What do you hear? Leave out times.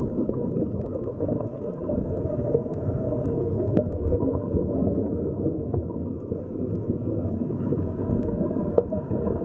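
Steady, muffled underwater rumble with gurgling air bubbles escaping from the air-fed sea-walking helmets.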